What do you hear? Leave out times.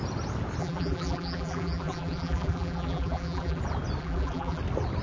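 Sai River babbling as shallow water flows over a gravel and stone riffle, a steady rushing murmur.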